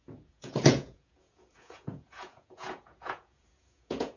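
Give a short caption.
A plastic fuel tank being handled on a workbench, with its filler cap worked by hand.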